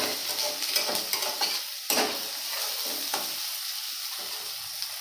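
Sliced onions frying in oil in an aluminium kadai, sizzling steadily while a metal spatula stirs and scrapes them against the pan; sharp scraping strokes come at the start, about two seconds in and about three seconds in, then ease off, leaving the sizzle.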